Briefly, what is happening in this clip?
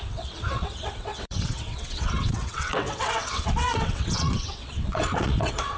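Cleaver chopping lemongrass on a thick round wooden chopping block: a few single knocks.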